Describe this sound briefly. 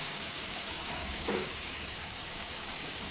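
Ghee sizzling steadily under a methi paratha cooking on a hot iron tawa, with a few light taps and scrapes of a steel spoon spreading the ghee.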